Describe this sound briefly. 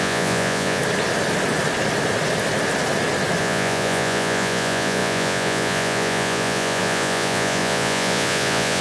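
Steady rainfall: an even, unbroken hiss of rain, with a faint steady high-pitched tone running through it.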